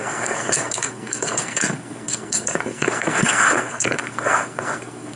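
A ferret playing with an empty shoe-freshener spray can: irregular clicks, knocks and scrapes as it bites and bumps the can and its plastic cap. The loudest knock comes about three seconds in.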